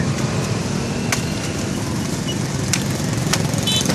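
Steady street traffic rumble, with a few sharp knocks scattered through it. Near the end comes a short high double beep.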